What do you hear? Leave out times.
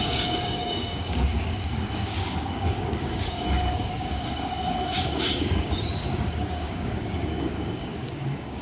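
Coupled Siemens Combino trams running on rails.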